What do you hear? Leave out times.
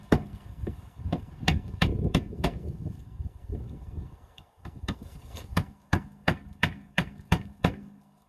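Hammer driving nails.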